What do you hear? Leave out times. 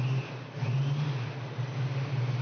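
Carbureted V8 with a belt-driven centrifugal supercharger on an engine dyno, running at low speed.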